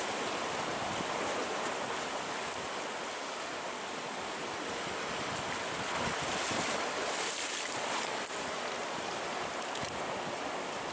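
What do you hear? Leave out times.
Atlantic surf washing over and around shore rocks, a steady rush of churning white water.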